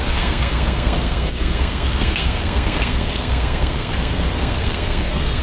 Parry Sound, Unorganized, Centre Part, ON, Canada - Moose Cow&Bull MatingSeason Oct72015 0916
Cow and Bull moose calling and moving through woods during mating season in October, 2016. Recorded at Warbler's Roost in South River, Ontario, Canada.